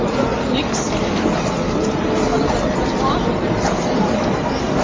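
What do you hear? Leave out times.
Busy street ambience: indistinct voices of passers-by over a steady low rumble of traffic.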